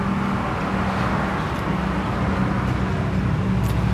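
Steady low mechanical hum with background road-traffic noise.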